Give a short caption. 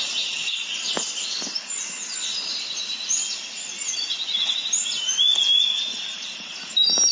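Birds chirping and calling on and off over a steady high-pitched insect drone.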